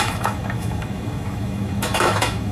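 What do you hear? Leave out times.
Plastic clicks and knocks from handling a Tyco R/C Harley-Davidson transmitter.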